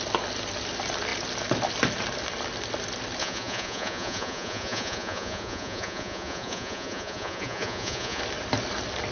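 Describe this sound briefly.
Freshly added raw potato fingers deep-frying in hot oil in a kadhai: a steady sizzle. A few sharp clicks of a steel slotted spoon against the pan as they are stirred.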